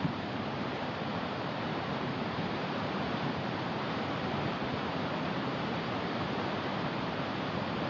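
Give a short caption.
Fast-flowing mountain stream rushing over rocks as white water, a steady, even rush.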